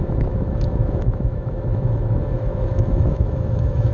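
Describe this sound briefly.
Onewheel electric hub motor whining as the board rolls along pavement, its pitch dipping and rising with speed and sitting highest in the later part. Underneath runs a steady low rumble of tyre on asphalt and wind on the microphone.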